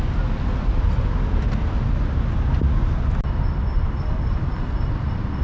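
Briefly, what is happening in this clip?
Steady outdoor city background noise: a low rumble with a faint hiss, like distant traffic, with no single sound standing out.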